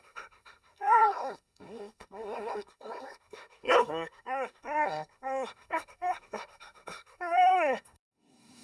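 A dog whining and yipping in a rapid run of short, high calls that rise and fall in pitch, with one louder, sharper cry about three and a half seconds in. The calls stop a little after seven and a half seconds in.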